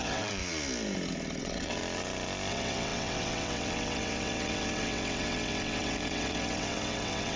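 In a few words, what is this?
chainsaw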